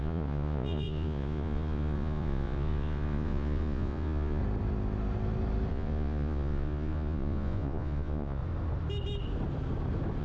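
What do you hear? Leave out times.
Motorcycle engine running and changing pitch as it speeds up and slows through traffic, under steady wind rush on the microphone. Short vehicle-horn toots are heard.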